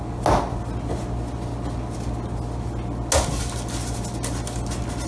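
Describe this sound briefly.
Hands working bread dough on a plastic cutting board.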